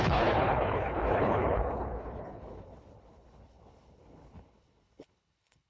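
Detonation of a nitromethane tunnel-destruction charge, pumped into plastic tubing along an earthen tunnel and fired by blasting machine: a sudden heavy blast that swells again about a second in, then rumbles away over several seconds as the tunnel collapses along its length.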